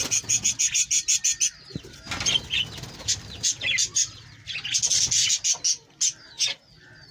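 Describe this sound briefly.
A flock of budgerigars chattering and warbling steadily.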